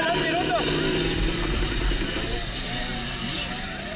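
People talking in the background, clearest in the first second and then fading under a steady low noise. No engine is running.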